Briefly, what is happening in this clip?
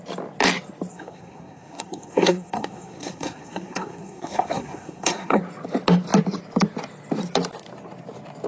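Irregular clicks, taps and knocks of a steel square, tape measure and pencil being set down and moved against pine boards on a wooden workbench while the boards are marked out.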